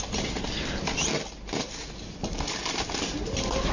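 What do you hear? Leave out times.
Bubble wrap and plastic packaging crinkling and rustling as hands pull it off a parcel, with scattered sharp crackles.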